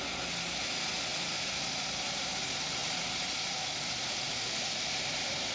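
Steady, loud machinery din with a low engine hum inside a concrete-lined rail tunnel, unchanging throughout.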